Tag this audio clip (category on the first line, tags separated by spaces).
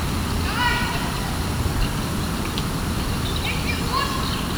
Soundscapes > Nature
artistic-intervention field-recording raspberry-pi